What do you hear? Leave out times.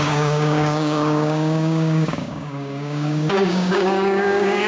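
Rally cars taking tarmac stage corners, their engines revving hard with pitch rising and dropping through gear changes, in several short clips cut together.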